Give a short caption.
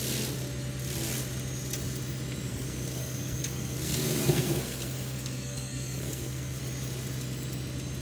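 Sany SY50U mini excavator's engine running steadily under load while its Mongo flail mulcher shreds brush and wood, with several sharp cracking, crunching bursts.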